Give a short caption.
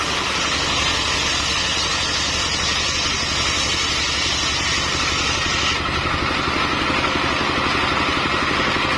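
Single-cylinder stationary diesel engine running steadily and driving a circular saw that rips a mahogany beam lengthwise.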